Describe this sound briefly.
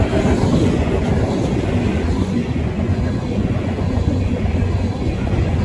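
Freight train of tank cars and covered hopper cars rolling past close by: a loud, steady rumble of steel wheels on the rails.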